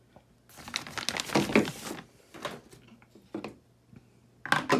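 Clear plastic packaging bag crinkling as a resin vat is handled and taken out of it: a dense crackly rustle about a second in, a few small crackles, and a shorter rustle near the end.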